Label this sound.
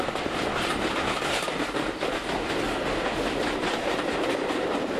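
diesel locomotive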